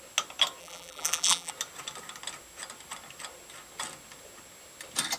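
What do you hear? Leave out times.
Metal clinks and taps of a spanner on the hub nut of an MGB's front stub axle, in scattered bursts with short metallic rings.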